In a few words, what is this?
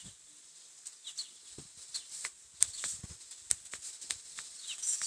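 footsteps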